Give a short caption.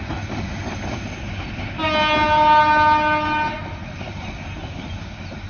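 A diesel locomotive's horn on a passing intercity train.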